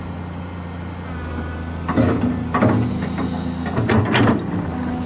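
Komatsu PC200-3 hydraulic excavator's diesel engine running steadily, with a faint hydraulic whine as the arm moves. Two louder bursts of knocking and scraping, about halfway through and again near the end, as the bucket swings down and works the ground.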